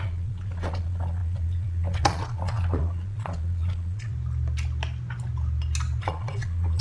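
Crab shells cracking and clicking as crab legs are broken and picked apart by hand, with chewing, the loudest crack about two seconds in. A steady low hum runs underneath.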